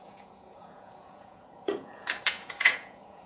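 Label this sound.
cooking utensils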